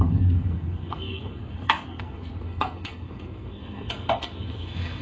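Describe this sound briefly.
Sharp metallic clinks and taps of a steel bowl and spoon against an aluminium pressure cooker as ingredients are emptied into frying masala, about eight separate clinks, over a steady low hum.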